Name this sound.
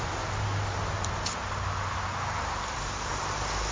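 ambient noise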